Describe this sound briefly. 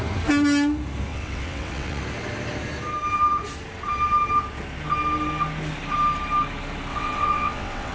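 Diesel engine of a Peterbilt automated side-loader garbage truck running while its hydraulic arm lifts and dumps a wheeled trash cart, with repeated knocks and bangs of the cart.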